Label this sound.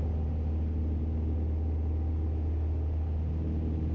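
aircraft engine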